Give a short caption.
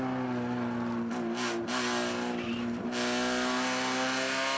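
Small race car's engine heard from inside the cabin while lapping a circuit, its note climbing under acceleration and dropping sharply several times as the driver lifts and shifts for the corners.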